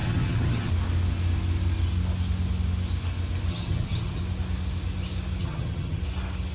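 A low, steady engine or motor rumble with a hum, and a few faint small clicks.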